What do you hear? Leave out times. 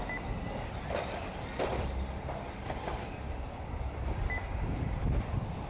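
1/8-scale electric off-road RC buggies racing on an outdoor track, over a low rumbling background.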